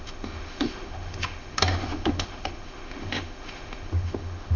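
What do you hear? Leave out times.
Close-miked eating: a man chewing and smacking his lips in a string of irregular sharp clicks, with a spoon knocking against a small bowl.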